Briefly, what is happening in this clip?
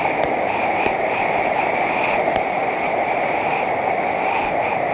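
Loud, steady rush of a steep mountain creek cascading over rocks in a small waterfall.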